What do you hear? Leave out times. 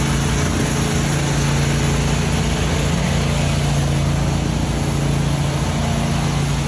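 Pressure washer engine running steadily, with the hiss of high-pressure water spray on concrete.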